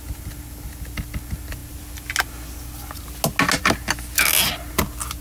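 Small clicks and taps of a clear acrylic stamp, ink pad and hinged acrylic stamp positioner being handled, with a quick run of sharp clicks about three and a half seconds in, a brief rustle a second later and a few more clicks near the end.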